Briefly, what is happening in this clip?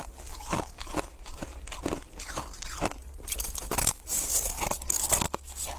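Close-up crunching of a waffle-moulded block of frozen coloured ice being bitten and chewed, with many quick, irregular crunches one after another.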